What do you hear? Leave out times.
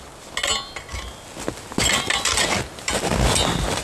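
Pieces of antler and a wooden antler bow knocking and clicking against each other as they are handled, several separate sharp clacks with rustling handling noise between them.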